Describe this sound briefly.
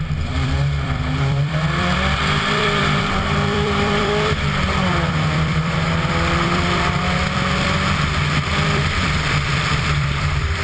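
Vauxhall race car's engine running hard on track.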